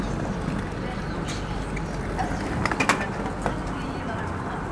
Vernon, France - Vernon station
Taking the train to Paris in the Vernon station. A first train to Mantes-La-Jolie arrives, and after the train to Paris Saint-Lazare arrives.